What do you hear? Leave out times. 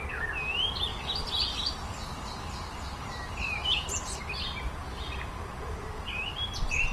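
Outdoor ambience that cuts in just after a moment of silence: many small birds chirping and calling in short, gliding notes over a steady low rumble.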